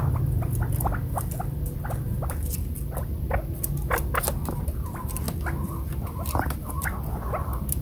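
Chukar partridges in a bamboo cage, making scattered light taps, scratches and short squeaks as they move and peck about, over a steady low rumble.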